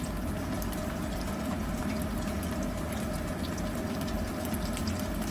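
Oil sizzling and crackling steadily around breaded patties shallow-frying in a wok, with a constant patter of small pops.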